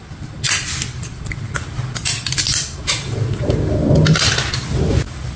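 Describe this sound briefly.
Thin clear plastic film crackling and crinkling in the fingers as it is peeled off a stick of packed pink sand.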